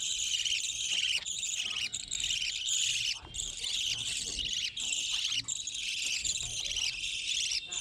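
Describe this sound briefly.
A colony of budgerigars chattering: many quick, high-pitched chirps and warbles overlapping without a break.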